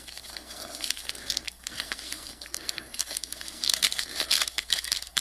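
Crinkling and crackling of a trading card pack's thin plastic wrapper as fingers pick at it to get it open.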